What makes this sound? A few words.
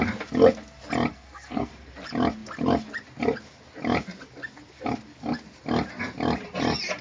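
pig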